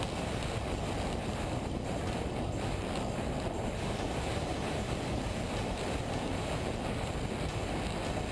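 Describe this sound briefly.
Steady rushing and rumbling from a track bike riding fast on a wooden velodrome track, heard from a camera on the bike: wind on the microphone and tyres on the boards.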